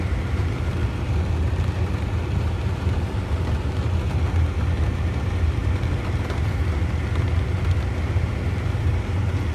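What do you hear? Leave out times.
Steady moderate rain over a constant low hum, with no change and no thunder clap.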